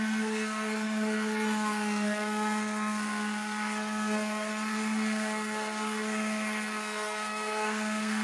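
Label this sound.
orbital sander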